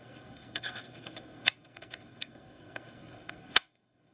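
A series of sharp plastic clicks and snaps as the battery-compartment cover on the back of a Tecsun PL-398MP portable radio is handled and closed. The two loudest snaps come about a third of the way in and near the end.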